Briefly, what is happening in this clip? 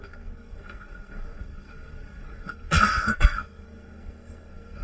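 Cat 323 excavator heard from inside the cab: the engine and hydraulic pump run steadily with a high whine, the pitch shifting a little as the boom and bucket are worked.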